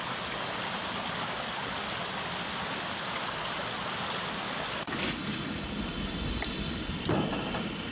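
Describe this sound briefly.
Small woodland brook running, a steady rush of water.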